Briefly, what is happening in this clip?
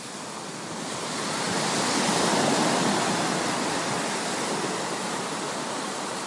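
Ocean surf breaking on a beach.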